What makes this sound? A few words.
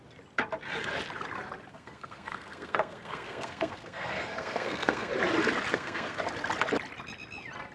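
water sloshing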